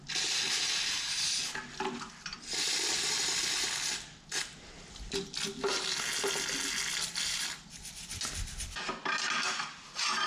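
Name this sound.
ratchet wrench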